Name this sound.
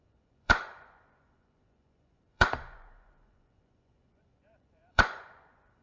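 gunshot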